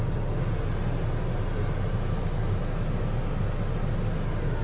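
Dometic rooftop RV air conditioner running in cooling mode, heard from inside the cabin: a steady, loud low rumble of fan and compressor with an even hiss of moving air. The unit is running on its newly installed SoftStartRV soft starter.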